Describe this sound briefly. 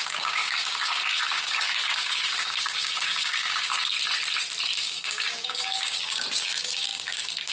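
Hot oil sizzling and crackling in a small iron kadai as dried red chillies fry with cumin and mustard seeds for a tempering.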